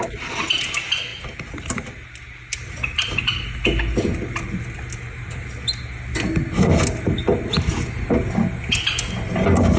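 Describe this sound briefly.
A Pacific parrotlet moving about at close range.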